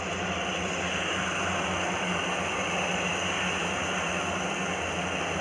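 Jalebi batter deep-frying in hot oil in a kadhai, a steady sizzle as fresh spirals are piped in and bubble, with a low hum under it.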